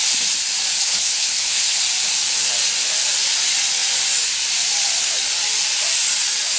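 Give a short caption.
Machine-driven sheep-shearing handpieces running as they cut through fleece, a steady hiss. Faint voices sit underneath.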